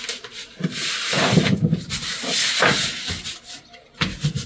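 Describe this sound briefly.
Hands handling and working apart the hard plastic pieces of a cat exercise wheel. First comes a rustling, scraping noise.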